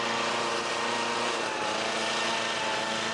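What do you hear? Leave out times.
Snowmobile engine running under way on a snowy trail.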